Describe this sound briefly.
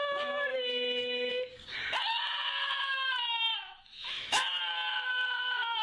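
Small fluffy white dog howling with its head raised.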